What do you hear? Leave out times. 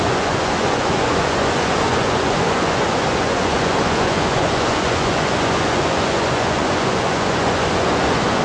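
Steady, loud rush of muddy floodwater pouring out of a breached dam and draining its reservoir.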